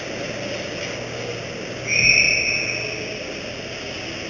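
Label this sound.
whistle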